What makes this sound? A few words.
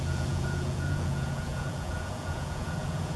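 engine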